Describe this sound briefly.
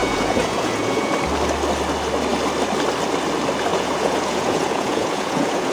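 Fast whitewater of a rocky waterfall stream rushing close to the microphone, a steady even rush of water.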